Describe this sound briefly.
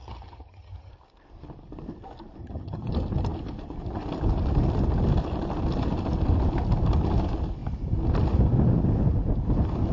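Wind buffeting an action camera's microphone while a mountain bike rattles and rumbles over a dirt trail on a fast downhill run, with many small knocks from bumps and roots.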